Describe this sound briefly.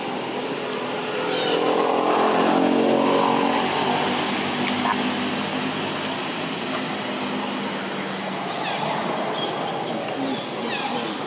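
Motor traffic passing.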